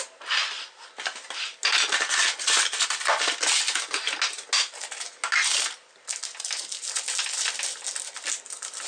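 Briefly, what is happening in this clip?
Paper tea-bag sachets and cardboard tea boxes rustling and crinkling as they are handled, with irregular clinks and taps of the sachets going into a glass jar.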